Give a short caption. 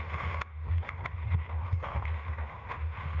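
Water rushing and splashing along the hull of an RS600 sailing dinghy sailing hard through chop and throwing spray, with a steady low wind rumble on the microphone.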